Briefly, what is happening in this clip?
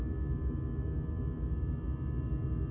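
Jet airliner cabin noise while climbing out after takeoff: a steady low rush of engines and airflow, with several steady whining tones from the engines over it.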